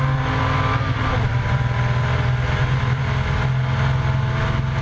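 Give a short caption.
Volvo 855 race car's five-cylinder engine at racing speed, heard from inside the stripped cockpit over a heavy, steady cabin rumble. The engine note climbs in pitch again and again as the car accelerates out of corners and down the straights.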